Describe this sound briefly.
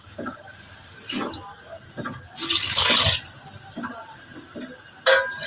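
Water poured from a glass into an aluminium cooking pot of raw meat and chopped vegetables, splashing in several separate pours.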